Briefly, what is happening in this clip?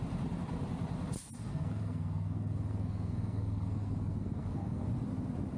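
Honda Rebel 500's parallel-twin engine running at low road speed in traffic, alongside trucks.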